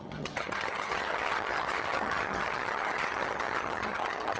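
Audience applauding: a burst of hand-clapping that starts about half a second in and stops just before the end.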